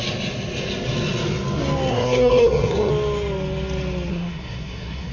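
Turboprop airliner passing low overhead as it comes in to land: a propeller drone that swells to its loudest about halfway through and falls steadily in pitch as the plane goes by, then fades.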